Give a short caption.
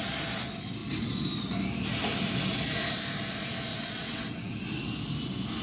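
Abrasive cut-off (chop) saw grinding through steel pipe, the disc's whine wavering in pitch as it bites. It runs through several cuts in a row.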